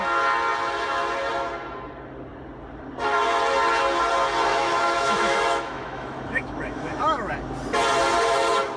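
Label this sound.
freight train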